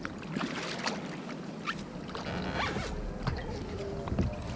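Water slapping against a plastic fishing kayak and its paddle, with many small clicks and knocks of handled gear. About halfway through, a low rumble joins as the rod is lifted and the baitcasting reel is worked against a hooked fish.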